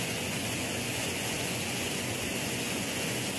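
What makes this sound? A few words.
waterfall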